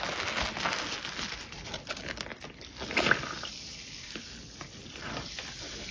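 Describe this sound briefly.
Soaked, mushy bar soap being lathered into thick foam: wet squishing and crackling foam in irregular strokes with short pauses.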